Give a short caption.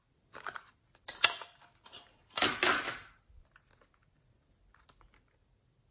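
Small plastic novelty containers being handled by hand: scattered sharp clicks and taps of plastic.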